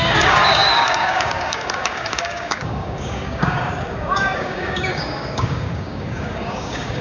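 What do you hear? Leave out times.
Players' and spectators' voices calling and shouting in a gymnasium during a volleyball rally, with the sharp smacks of hands hitting the ball.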